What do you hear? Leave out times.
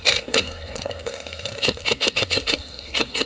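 Airsoft guns firing: loud single shots in quick succession in clusters.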